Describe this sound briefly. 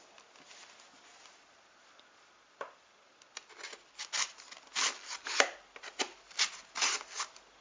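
Rocket-motor propellant grains handled in a metal tin and slid into the motor's liner tube: a run of irregular clinks and knocks.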